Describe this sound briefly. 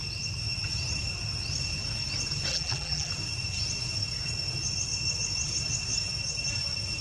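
Insects droning steadily in two high, even pitches.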